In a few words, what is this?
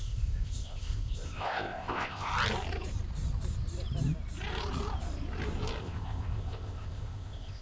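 elephant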